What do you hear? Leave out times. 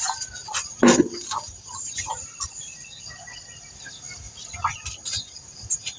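Dishwashing at a sink counter.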